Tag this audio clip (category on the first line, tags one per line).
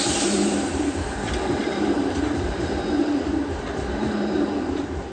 Sound effects > Vehicles
tram
tampere
sunny